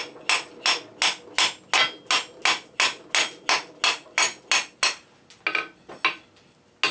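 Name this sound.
hammer on anvil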